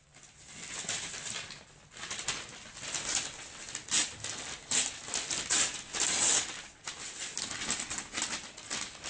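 Rustling and crinkling of cloth, a plastic bag and newspaper being handled by hand. It comes as a run of short scratchy bursts, loudest in the middle.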